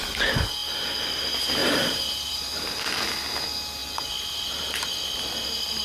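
Steady high-pitched trilling of crickets, with a few faint knocks and scuffs of movement over debris.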